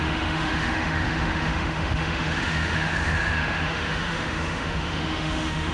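Large mobile crane's diesel engine running steadily, a low hum with a few held tones, while it holds a suspended satellite dish reflector; a single brief thump about one and a half seconds in.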